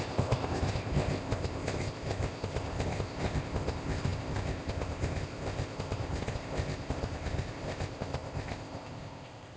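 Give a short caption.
Vande Bharat Express electric multiple-unit coaches rushing past at speed close by, the wheels clattering rapidly over the rails.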